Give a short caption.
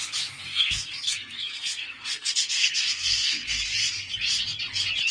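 A group of cockatiels chirping and calling continuously, many rapid overlapping chirps. Now and then there are soft low thuds.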